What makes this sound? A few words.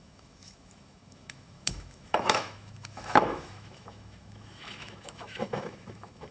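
electrical tape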